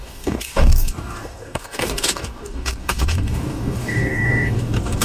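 A pickup truck door slams about half a second in, followed by small rattles. The Toyota Tundra's V8 then starts and settles into a steady idle, and the truck's warning chime beeps twice near the end.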